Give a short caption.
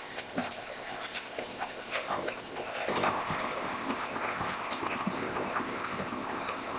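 Shallow rocky stream flowing and trickling over stones, a steady water noise.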